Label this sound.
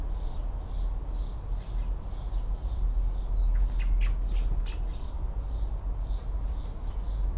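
birds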